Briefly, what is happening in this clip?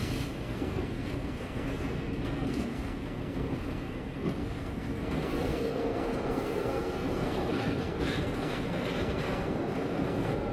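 Diesel railcar running along the track, heard from inside the car: a steady engine drone with the wheels clicking over rail joints.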